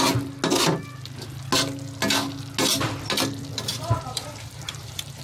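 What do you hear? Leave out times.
Kitchen tongs knocking and scraping against a metal wok as braised pork hocks are stirred in a thick simmering sauce.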